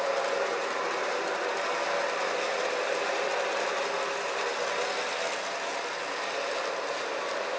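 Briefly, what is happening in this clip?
O-gauge model train rolling past on three-rail track: a steady mechanical clatter of metal wheels on the rails.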